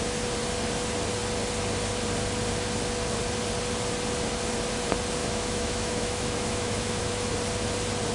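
Steady hiss with a constant hum tone underneath, the recording's own background noise with no other sound; one faint click a little before five and a half seconds in.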